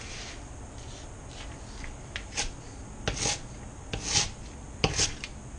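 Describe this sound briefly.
Chef's knife cross-cutting shredded red cabbage on a cutting board.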